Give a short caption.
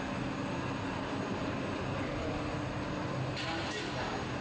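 Foil coating machine line running: a steady machine hum and rolling noise from its rollers and drives, with a thin high whine over it and a few sharp clicks.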